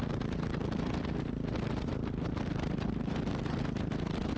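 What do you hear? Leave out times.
Yamaha XT660X's single-cylinder engine exhaust running at a fairly steady note, picked up close to the exhaust, with wind rushing over the microphone.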